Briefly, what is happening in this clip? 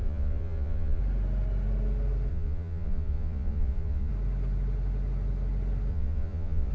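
Excavator diesel engine running, heard from inside the operator's cab: a loud, steady low drone whose pitch wavers slightly now and then as the arm and bucket are worked.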